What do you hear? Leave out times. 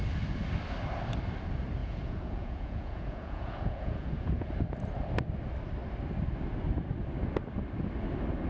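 Twin jet engines of an Aer Lingus Airbus A320-family airliner at takeoff power through the take-off roll and climb-out.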